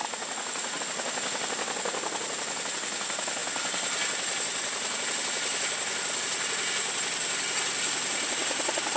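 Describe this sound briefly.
Canadian Forces CH-147 Chinook tandem-rotor helicopter lifting off and climbing away: fast rotor blade chop over a steady high turbine whine.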